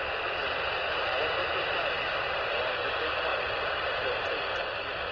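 AM radio tuned to 820 kHz, its speaker giving a steady, loud hiss of static with a weak voice broadcast faintly under it.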